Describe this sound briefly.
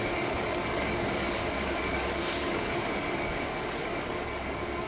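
DB Cargo Class 66 diesel-electric locomotive running light past at close range, its two-stroke diesel engine humming steadily over a deep rumble.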